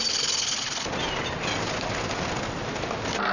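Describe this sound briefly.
Workshop sounds of shaping a wooden maple axe handle in short cuts: scratchy rubbing of tools on the wood.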